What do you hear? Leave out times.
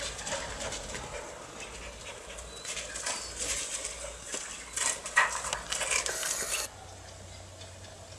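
Farmyard sounds of a rabbit and a dog running on gravel and dirt: scattered scuffs and patters of paws, with short high chirps now and then. The background changes abruptly several times.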